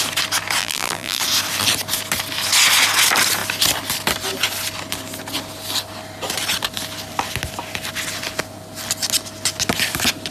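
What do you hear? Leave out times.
Paper pages of a handmade junk journal being turned and handled.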